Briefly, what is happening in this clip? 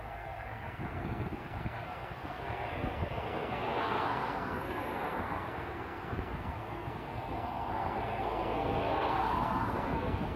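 A motor vehicle's engine passing.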